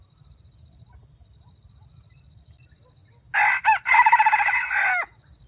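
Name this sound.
rooster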